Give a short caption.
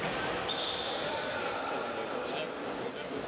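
Futsal being played in a sports hall, echoing: the ball being kicked and bouncing on the court, many short high squeaks of shoes on the floor, and players' voices.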